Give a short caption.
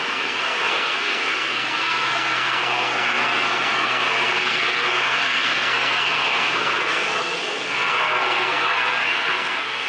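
Royal Navy Westland Sea King rescue helicopter's rotor and twin turboshaft engines running as it lifts off and flies away low.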